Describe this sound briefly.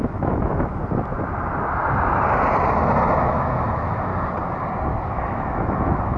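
A car overtaking the bicycle.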